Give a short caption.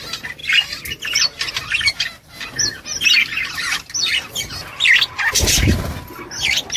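Budgerigars chirping and chattering.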